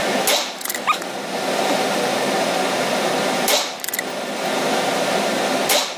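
A CZ 457 bolt-action .22 rifle at the shooting bench: three short, sharp sounds a few seconds apart over a steady rushing noise.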